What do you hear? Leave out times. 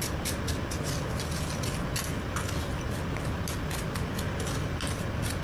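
Small wooden spoon mixing coarse salt and ground pepper in a small ceramic bowl.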